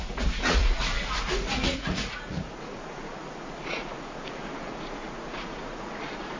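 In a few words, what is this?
voices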